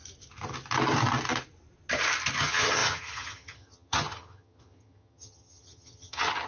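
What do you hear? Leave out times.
Small stones of dark gravel topping poured from a metal spoon into a plant pot around a succulent, clinking and rattling in irregular bursts with quiet gaps between.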